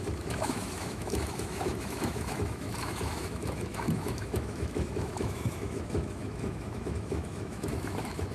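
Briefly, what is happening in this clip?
Steady rushing ambience of a small aluminium fishing boat on a river, with scattered knocks and a few brief louder bursts.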